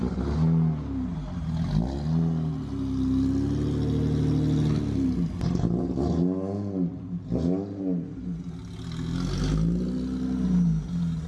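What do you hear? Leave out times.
Classic Datsun Z-car's engine running and being revved in repeated blips, its pitch rising and falling again and again.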